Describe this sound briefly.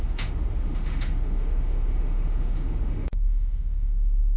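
Steady low rumble of a harbour ferry's engine, with wind and water noise on the open deck.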